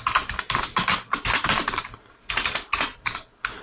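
Computer keyboard keys clicking in quick, irregular runs of typing, with a short pause about halfway through.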